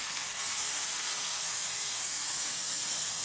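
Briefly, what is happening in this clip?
Fiber laser cutter cutting thin metal sheet.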